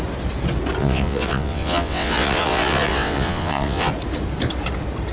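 Keys rattling and clicking against the car door lock of a Mini, with several sharp metallic clicks, the loudest about three and a half seconds in, over a steady low rumble.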